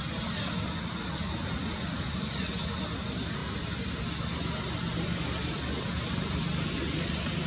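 A steady high-pitched hiss that holds at one level, with no breaks.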